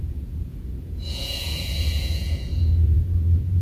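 A person's long audible breath, about a second and a half, over a low steady hum.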